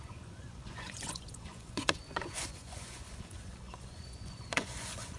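A few short splashes and knocks from a caught fish and water being handled in a plastic bucket, the sharpest about two seconds in and another about four and a half seconds in. Under them runs a low steady rumble, with faint high chirps now and then.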